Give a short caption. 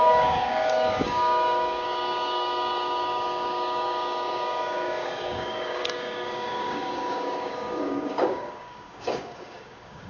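Otis hydraulic elevator machinery giving a steady whine of several tones.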